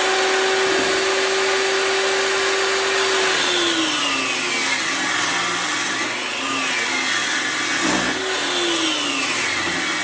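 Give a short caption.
Table saw running and cutting a wooden board.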